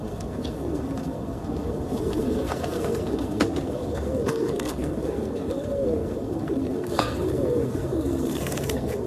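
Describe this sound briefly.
Domestic fancy pigeons cooing continuously, several birds overlapping in low, rolling, warbling calls, with a few short clicks in between.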